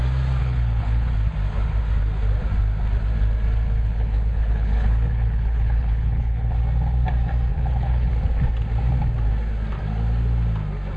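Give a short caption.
Jeep Wrangler YJ engine running in low gear as it crawls over a rough dirt trail, the revs rising and falling several times.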